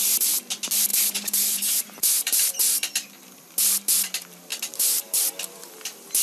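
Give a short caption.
Compressed-air paint spray gun spraying in rapid short hissing bursts.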